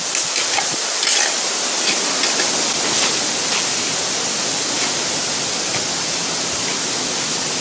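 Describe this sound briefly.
Wood campfire crackling: a steady hiss with scattered sharp pops.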